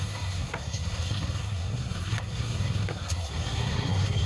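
Large metal drum of a roller ice cream machine turning steadily, a low rumble with a few sharp clicks spread through it.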